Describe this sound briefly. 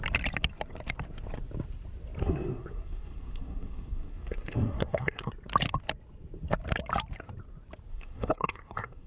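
Underwater sound picked up by a diver's camera.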